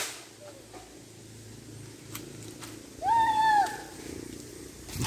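A cat meows once, a single call that rises and then falls in pitch, about two-thirds of the way in. A couple of short knocks come near the start and near the end.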